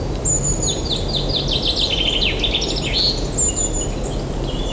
Genappe, Belgique - Common Chaffinch
The basic warbling of the Common Chaffinch in the woods.
Genappe, Belgium